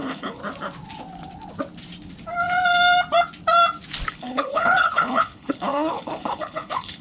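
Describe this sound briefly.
Backyard hens and roosters clucking as they feed, with the sharp taps of beaks pecking at a plastic tray of vegetables and the grain-covered ground.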